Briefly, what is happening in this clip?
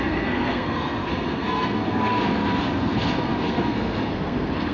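Airliner jet engines on takeoff: a steady low rumble.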